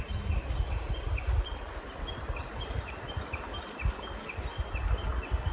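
Japanese bush warbler calling in a steady run of short, high repeated notes, about two to three a second, over a low, uneven rumble.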